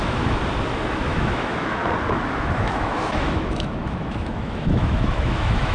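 Wind buffeting the microphone as a rough, uneven rumble, gusting harder near the end.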